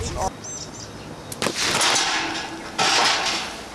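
Low-impact micro explosive charges blasting rock: a sharp crack about one and a half seconds in, followed by two loud noisy bursts that each fade away over about a second.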